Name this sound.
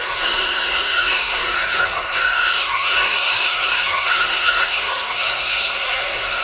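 chainsaw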